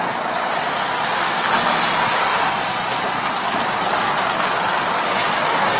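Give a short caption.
Steam locomotive working a train along the line, a steady rush of exhaust and running noise.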